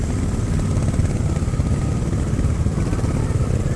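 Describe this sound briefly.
Trials motorcycle engines running steadily at low throttle, an even rapid putter as the bikes are ridden slowly.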